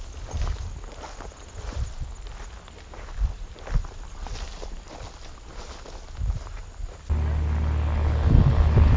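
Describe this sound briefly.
Footsteps striding through tall grass, a steady run of soft crunches.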